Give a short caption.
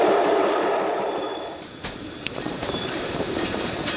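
Metre-gauge electric train running on its rails.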